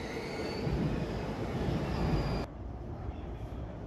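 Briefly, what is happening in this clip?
JR E233-1000 series electric train running, heard from the cab.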